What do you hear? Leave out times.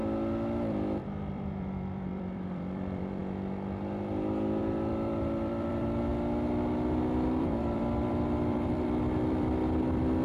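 2023 Ducati Monster SP's 937 cc L-twin engine pulling hard, its pitch climbing.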